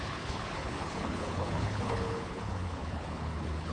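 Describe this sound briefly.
Light rail trains rolling by on street track downtown: a rumble that swells and fades, with the motor whine gliding up and down as a train passes, mixed with street traffic.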